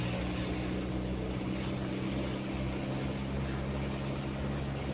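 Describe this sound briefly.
A vehicle's engine running steadily at cruising speed, with tyre and road noise, heard from inside the cab while driving.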